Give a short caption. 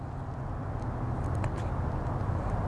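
Low engine rumble of a road vehicle, growing steadily louder, with a few faint clicks over it.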